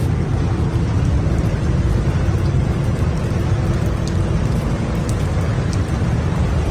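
Rain falling steadily on the tent and outside, an even hiss with a few faint drip ticks, over the low steady hum of an air conditioner running inside the tent.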